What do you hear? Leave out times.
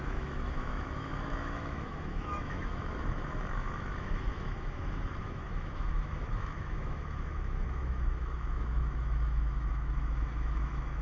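Honda CG125's air-cooled single-cylinder four-stroke engine running steadily as the motorcycle rides slowly through traffic, picked up by a helmet-mounted camera with a heavy low rumble throughout.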